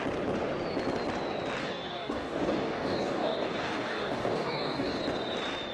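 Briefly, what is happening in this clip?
Moschetteria fireworks.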